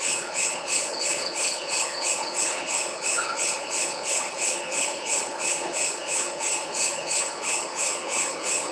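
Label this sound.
cricket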